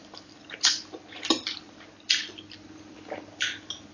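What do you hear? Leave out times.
Close-miked chewing and biting of roasted chicken.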